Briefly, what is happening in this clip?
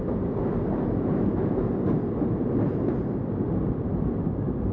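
CTA 5000-series rapid transit train at an elevated station.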